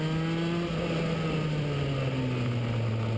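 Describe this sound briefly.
Go-kart engine running hard on the track, its pitch climbing under throttle and dropping off again, over and over.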